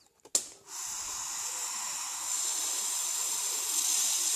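Breath blown through the drinking-straw tubes of a homemade putt-putt boat's boiler: a long, steady hiss that starts about a second in and runs without a break. A sharp click comes just before it.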